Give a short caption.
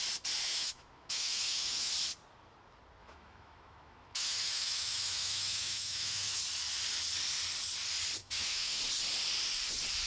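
Siphon-feed compressed-air spray gun hissing as it sprays epoxy paint, in long passes. The hiss cuts off briefly several times.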